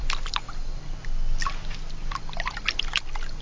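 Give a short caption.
Lake water splashing and trickling as someone standing in it scoops and stirs it with her hands.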